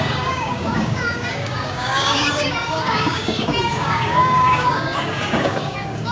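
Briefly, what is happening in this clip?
Children's voices chattering and calling out as they play.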